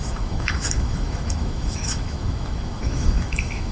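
Deer eating cracked corn at a feeder: scattered small crunches and clicks over a low steady rumble, the sharpest click about two-thirds of a second in.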